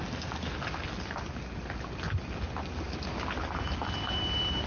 Sound effects > Vehicles
slow moving car wintertyres braking
Car with studded tyres moving at idle speed on a paved parking lot and slowing down on a crossing with its' brakes squealing. Recorded in an urban setting on a parking lot in near-zero temperature, using the default device microphone of a Samsung Galaxy S20+.